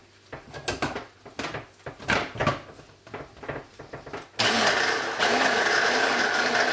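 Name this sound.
blender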